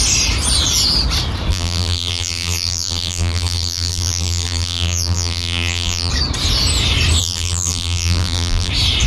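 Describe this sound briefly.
A flock of house sparrows chirping continuously, many short overlapping chirps and chatter with no pause.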